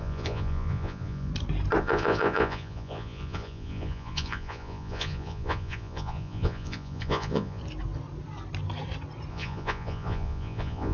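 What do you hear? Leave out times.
Close-miked mukbang eating sounds: two people chewing mouthfuls of rice and goat-meat curry, with many small wet mouth clicks. A few short, louder mouth noises stand out.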